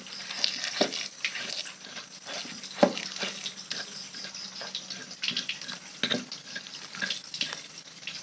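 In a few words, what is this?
mortar and pestle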